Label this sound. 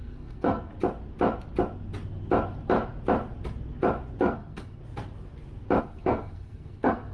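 knocking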